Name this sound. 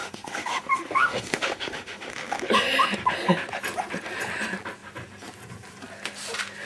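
dog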